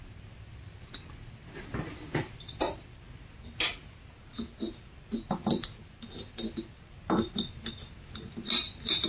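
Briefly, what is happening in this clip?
Soft, irregular metallic clicks and clinks of a two-stroke snowmobile piston, its wrist pin, circlips and small hand tools being handled and fitted onto the connecting rod.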